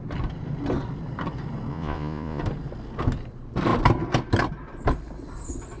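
Alpine coaster sled running on tubular steel rails: a steady low rumble from the wheels, with irregular knocks and rattles, several close together about four seconds in.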